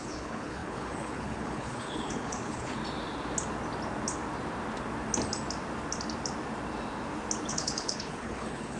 46 St. Francis Road
Recorder during the flypath closure week due to the ash cloud.
Recorder: Edirol R4Pro
Microphones Oktava MK-012 in Bluround® setup
18 April, 09:45